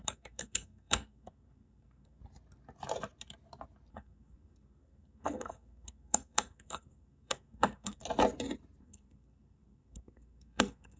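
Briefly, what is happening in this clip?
Plastic Lego bricks clicking and clattering as they are handled and pressed together, in irregular single clicks and short clusters.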